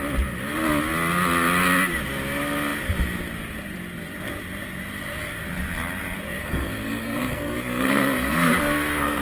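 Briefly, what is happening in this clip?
Motocross bike engine heard from on board, revving up and dropping back again and again as the rider accelerates, shifts and brakes through the corners, with short low thumps on the microphone.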